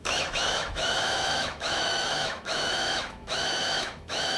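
Electric hand blender with its chopper bowl, pulsed in about six short bursts, each a steady motor whine lasting under a second. It is mixing frozen banana chunks into ground nuts and cookie crumbs, pulsed only briefly so the banana keeps its frozen texture and the filling does not turn runny.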